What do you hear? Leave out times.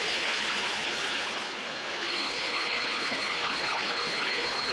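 A passenger train of coaches running past along the platform track: steady wheel-on-rail noise that builds as the train comes in.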